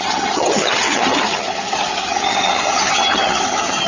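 A steady high-pitched insect drone over running stream water, with a few splashes and knocks from wading in the shallows.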